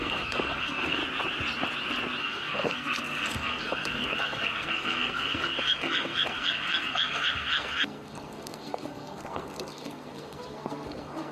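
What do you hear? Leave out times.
Frogs croaking in a chorus.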